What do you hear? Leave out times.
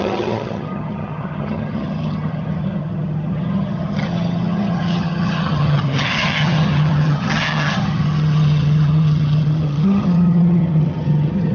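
Racing cars passing at speed, among them the Shelby Daytona Cobra Coupe's V8. The engine notes climb through the revs and drop back sharply again and again, as at gear changes.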